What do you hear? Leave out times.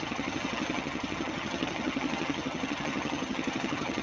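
Engine-driven circular sawmill running steadily: a large saw blade spins on an even engine drone while waru wood is fed through it.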